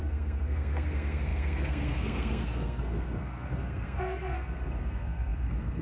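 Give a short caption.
Sumitomo hydraulic excavator and dump truck diesel engines running with a steady, deep rumble.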